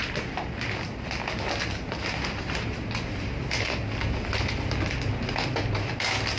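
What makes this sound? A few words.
wrapping paper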